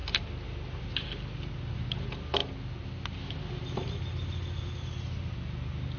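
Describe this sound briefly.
Scattered light clicks of a folding hex-key set working the liquid-line service valve stem closed on an air-conditioner condensing unit, over a steady low hum.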